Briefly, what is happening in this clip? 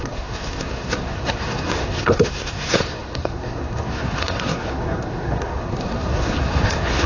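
Knife blade cutting and scraping into a split wooden stick, with irregular sharp clicks and knocks of blade and wood.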